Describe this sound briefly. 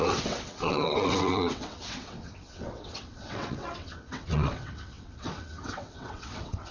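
Mangalița pig rooting in straw.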